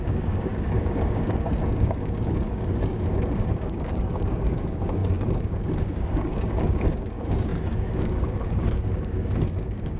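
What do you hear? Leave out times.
Jeep driving along a rough dirt trail: a steady low engine and tyre drone, with frequent small rattles and knocks from the bumps.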